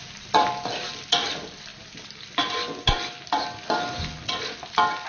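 Metal spatula scraping and striking a wok about eight times, the wok ringing briefly after each stroke, over the sizzle of small dried anchovies frying in oil.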